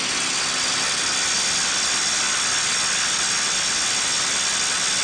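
Kobalt XTR 24-volt brushless 1/4-inch hex impact driver hammering steadily on a bolt, a continuous rapid rattle of impacts at a constant level, as it torques the fastener tight.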